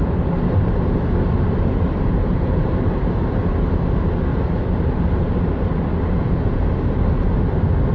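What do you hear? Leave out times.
Steady low drone of tyre and engine noise inside a car's cabin while driving at highway speed.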